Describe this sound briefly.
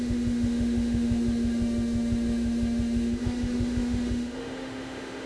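Force II insulation blowing machine running with only the air on, its blower giving a steady hum over a rapid low pulsing, as the hose is knifed down into the wall cavity.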